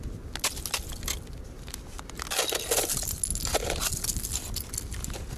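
Irregular crunching and crackling of frozen snow and ice, with louder crunches about two and a half and three and a half seconds in.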